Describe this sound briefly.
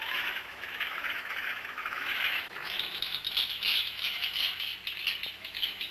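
Continuous dense rattling, like shakers, running throughout.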